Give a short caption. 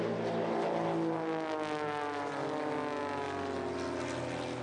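Piston engines of a pair of propeller-driven aerobatic biplanes droning in flight, several engine tones at once.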